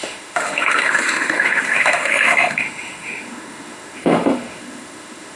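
Liquid poured into a glass for about two seconds, then a single sharp knock of something set down on a wooden table.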